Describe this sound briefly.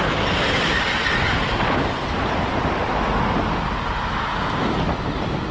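Steady rushing wind and road noise of a moving ride, with a low rumble.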